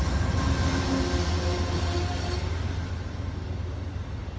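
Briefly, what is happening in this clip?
Amtrak GE P42DC diesel locomotives passing close at speed, horn sounding.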